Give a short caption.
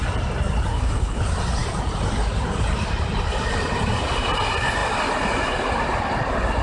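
Intermodal freight train passing close by: wagon wheels clattering over the rails, with some squeal from the wheels.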